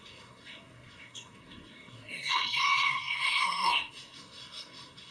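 Rooster crowing once, about two seconds in: a single crow of a second and a half or so, its pitch dropping at the end.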